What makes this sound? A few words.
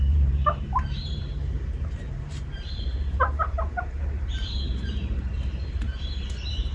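chicken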